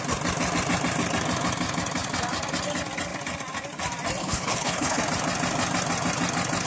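Single-cylinder diesel engine of a two-wheel power tiller running with a steady, rapid firing beat. A single sharp click sounds near the end.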